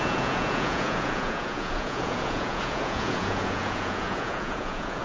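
Heavy rain pouring onto leafy plants: a steady, dense hiss that cuts off suddenly near the end.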